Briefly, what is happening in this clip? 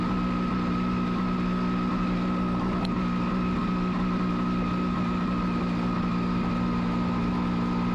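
A 1989 Kawasaki B1's two-stroke engine pulling the motorcycle along under way, heard from the rider's seat.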